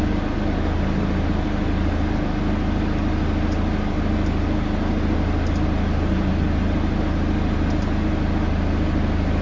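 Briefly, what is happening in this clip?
Car engine idling at about 800 rpm on LPG, heard from inside the cabin.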